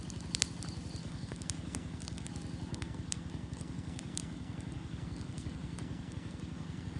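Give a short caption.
Wood campfire burning, with sharp crackles and pops at irregular intervals over a steady low rumble.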